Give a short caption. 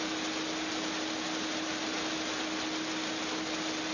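Jakob Müller woven-label looms running at full speed: a loud, dense, steady mechanical clatter over a steady hum.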